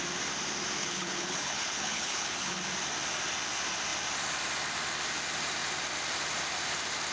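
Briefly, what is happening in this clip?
Massey Ferguson 385 and 375 tractors' diesel engines running flat out under heavy load, pulling against each other, belching black smoke. The sound is loud and steady throughout.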